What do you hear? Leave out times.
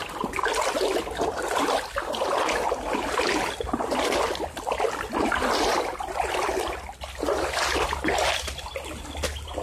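Footsteps sloshing and crunching through a shallow creek bed in an uneven walking rhythm, with water trickling and splashing around them. A low rumble from handling the camera sits underneath.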